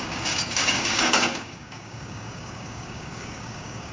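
Vehicle engine idling steadily, with loud bursts of hissy, scraping noise during the first second and a half.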